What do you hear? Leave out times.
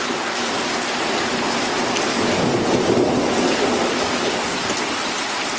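Steady rain falling, with a long roll of thunder.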